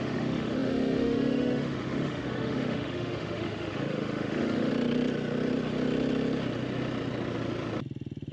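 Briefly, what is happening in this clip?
Dirt bike engine running while riding, mixed with wind noise, its pitch rising and falling with the throttle.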